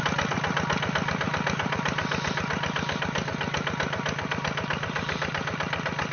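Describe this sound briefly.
Single-cylinder diesel engine of a two-wheel walking tractor running steadily under load as it pulls a plough through field soil, a rapid, even chugging.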